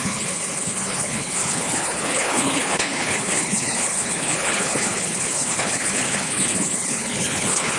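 CNC plasma cutting machine giving a loud, steady hiss, with faint whines rising and falling in pitch.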